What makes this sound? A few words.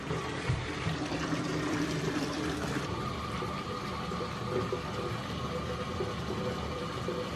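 bathtub filling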